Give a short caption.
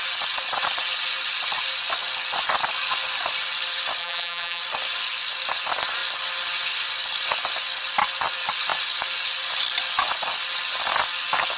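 A colouring stick scraping and tapping on paper pinned to a wooden board.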